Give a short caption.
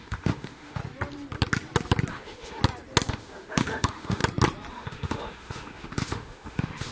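Volleyballs being hit and bouncing on a dirt court: many sharp slaps and thuds in irregular succession, with players' voices in the background.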